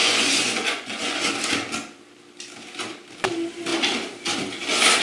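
Cardboard shipping box being opened: a box cutter slitting the packing tape, then the cardboard flaps scraping and rustling as they are pulled open, loudest near the end. A short knock a little over three seconds in.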